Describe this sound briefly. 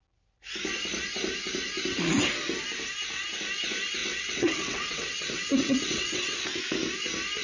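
Small electric motor of a battery-powered Catch Me Kitty toy mouse whirring with a wavering high whine.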